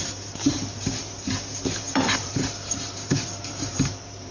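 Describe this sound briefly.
Wooden spoon stirring flaxseeds as they dry-roast in a pan: a soft rustling scrape of the seeds, with irregular light knocks of the spoon against the pan.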